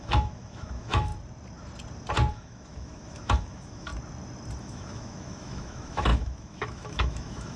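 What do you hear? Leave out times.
Sharp knocks and clunks of a Mercury outboard's lower unit being pushed up against the motor's driveshaft housing, which won't seat fully.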